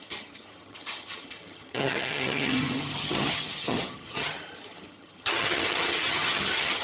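Metal baking trays being handled and stacked, with two spells of clattering and scraping: one starting about two seconds in, another about five and a half seconds in.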